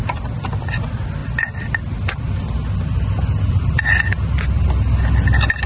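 Scattered light clicks and clinks of cables and plastic connectors being handled and pushed through the e-bike's battery mount, over a steady low rumble.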